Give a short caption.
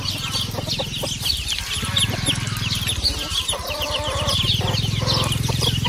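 Many ducklings peeping continuously in a dense, high chatter, over a low steady hum.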